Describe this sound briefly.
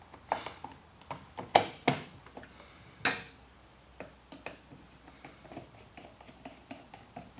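Hand tools and parts of a Stihl 028 AV chainsaw clicking, tapping and clinking on a workbench as the saw is taken apart: irregular small knocks.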